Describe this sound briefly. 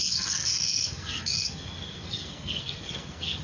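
A flock of caged lovebirds chirping and chattering, with several loud bursts of shrill, rapid chatter.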